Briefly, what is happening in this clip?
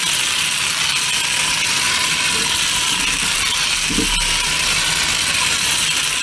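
Small 1.5-volt toy motor of a battery-operated toy helicopter whirring steadily as it drives the main rotor, with a thin steady whine.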